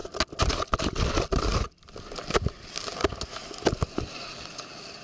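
Wind and water spray buffeting a small handheld camera on a tube towed at speed behind a motorboat: a dense run of crackles and knocks on the microphone for about two seconds, a brief break, then scattered knocks.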